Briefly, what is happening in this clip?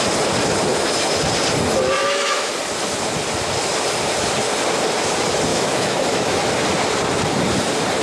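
Broad-gauge steam locomotive 520 running with its train: steady running noise of the engine and wheels on the rails.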